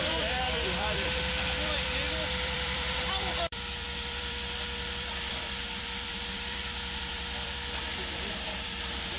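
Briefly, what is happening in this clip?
Rock-crawling Jeep's engine revving in bursts under load as it climbs a steep rock ledge, easing back between pushes, with a steady whine running underneath.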